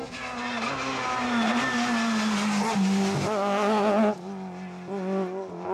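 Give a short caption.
Rally car engine coming up hard through a bend.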